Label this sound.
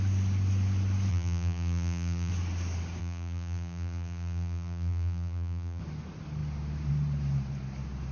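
boat engine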